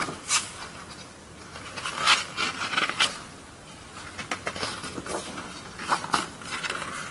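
Pages of a photobook turned by hand: faint paper rustling in several short spells as each page is lifted and laid over, with two sharp flicks near the end.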